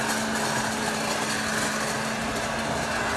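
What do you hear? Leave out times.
Toro Ultra corded electric blower vac running in vacuum mode, sucking up dry fallen leaves.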